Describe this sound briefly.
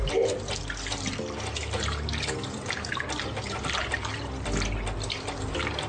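Hands swishing and squeezing pieces of beef intestine in a stainless steel bowl of water in a sink, with many small irregular splashes.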